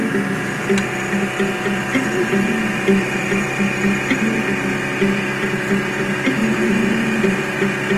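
Vehicle driving, heard inside the cab: a steady engine and road hum with pitched tones that shift up and down, and a cluster of sharp clicks near the end.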